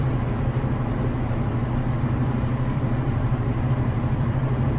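A steady low mechanical hum that stays even throughout, with nothing else standing out.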